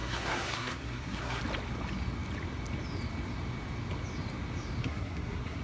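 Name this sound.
water splashing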